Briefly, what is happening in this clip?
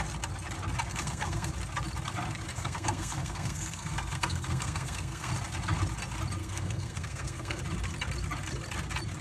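Steady rumble and rattle of a mule-drawn cart rolling up a gravel road, with hooves and wheels crunching on the gravel and the trace chains and harness clinking.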